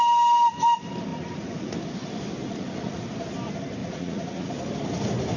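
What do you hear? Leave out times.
Miniature steam locomotive's whistle.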